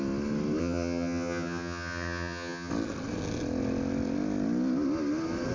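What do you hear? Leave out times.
Dirt bike engine running hard on a trail. Its pitch climbs under throttle and drops back several times, as at gear changes or roll-offs, with wind rushing over the microphone.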